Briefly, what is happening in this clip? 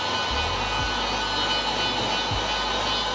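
Handheld electric heat gun blowing steadily, a constant rush of fan and hot air, as it cures the adhesive powder on a printed DTF transfer film.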